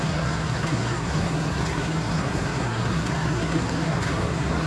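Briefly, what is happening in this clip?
Tractor engine running steadily under PTO load, driving a forage wagon's beaters and conveyor as they unload chopped corn silage into a silage bagger.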